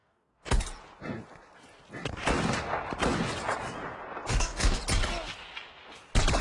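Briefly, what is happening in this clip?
Movie firefight sound: volleys of rapid rifle fire and bullet impacts, with several heavy low thuds through the rest.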